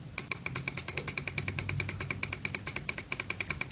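A computer key tapped rapidly and evenly, faint clicks about ten a second, stepping the cursor back through a calculator entry.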